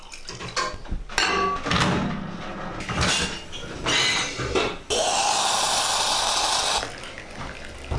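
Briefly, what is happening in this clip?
Close-up kitchen sounds in quick succession: stainless-steel parts of a stovetop moka pot clinking and scraping as it is put together, and microwave control-panel presses with short beeps.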